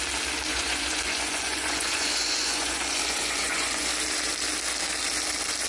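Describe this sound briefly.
Rice, beef and vegetables frying in a stainless steel skillet: a steady sizzle with faint crackles.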